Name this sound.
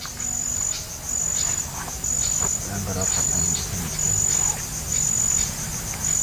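insect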